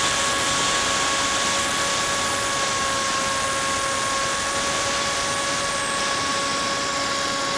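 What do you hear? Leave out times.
Electric motor and propeller whine of an FPV aircraft heard from its onboard camera, a steady pitched hum over wind rush.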